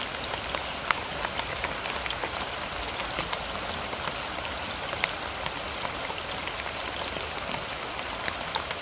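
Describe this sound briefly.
Steady, soft rain: an even hiss with scattered sharp drop ticks and drips.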